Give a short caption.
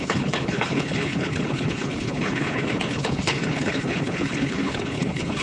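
Forging hammer running steadily as it works a hot steel ring forging in its die.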